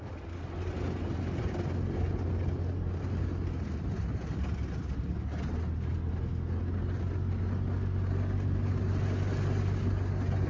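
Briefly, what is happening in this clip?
Side-by-side off-road vehicle's engine running steadily while driving over sandy tracks, with wind rushing past the open cab.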